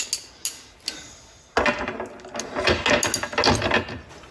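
Metal clicks and clatter as a socket ratchet is fitted and worked on a threaded bushing being screwed onto the upper control arm shaft of a 1961–66 Thunderbird: a few sharp clicks, then an irregular run of clicks and knocks about two seconds in.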